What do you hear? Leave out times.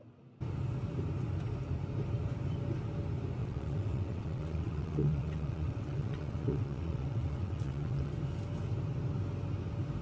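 Steady low machinery rumble and hum of a tractor engine and forage harvester chopping corn silage alongside, heard from inside the tractor cab.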